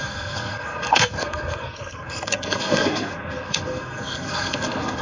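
Camper storage box and drawer fittings being handled: one sharp clunk about a second in, then a few lighter clicks, over a low steady hum.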